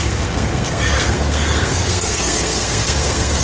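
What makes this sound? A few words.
crow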